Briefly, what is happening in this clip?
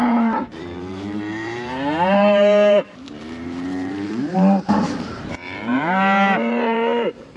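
Scottish Highland cattle mooing, one long call after another with several animals overlapping at different pitches. The herd is calling because a calf has got out.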